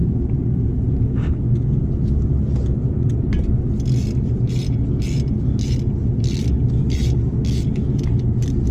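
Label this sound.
ratchet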